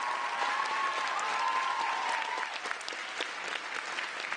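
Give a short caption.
Large audience applauding steadily, with high 'woo' cheers rising and falling over the clapping.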